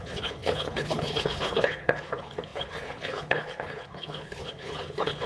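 Pestle grinding garlic and spices in a black stone mortar (Indonesian ulekan and cobek): rapid, gritty scraping and knocking against the stone. It stops abruptly shortly before the end.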